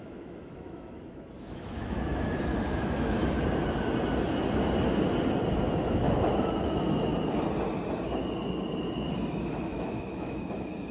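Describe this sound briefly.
R160 subway train pulling out of an underground station.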